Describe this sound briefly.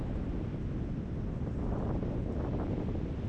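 Wind rushing over the microphone of a pole-mounted camera on a tandem paraglider in flight: a loud, steady rush weighted toward the low end, with no breaks.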